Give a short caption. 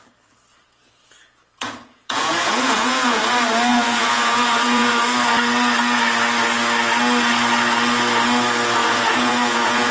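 Countertop blender motor running at speed, mixing liquid pancake batter.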